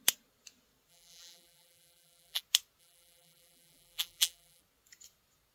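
Small, sharp plastic clicks from a Nitecore Thumb keychain flashlight being worked in the hand, coming in quick pairs: three clear pairs, then a fainter one near the end.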